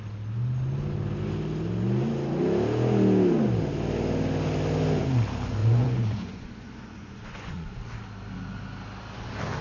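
Ram 1500 pickup's engine revving hard as the truck drives through mud. The pitch rises to a peak about two and a half seconds in and falls, rises briefly twice more, then settles to a lower, steadier note.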